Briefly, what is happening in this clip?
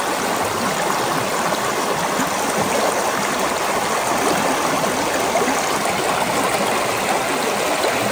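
A shallow mountain stream rushing over stones.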